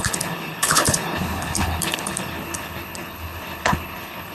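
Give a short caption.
Typing on a computer keyboard.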